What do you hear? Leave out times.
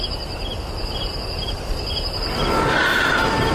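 Crickets chirping.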